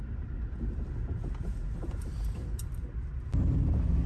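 Car road noise heard from inside the cabin while driving: a steady low rumble of tyres and engine, with a couple of faint clicks. About three and a half seconds in, it jumps abruptly to a louder, deeper rumble with a steady hum.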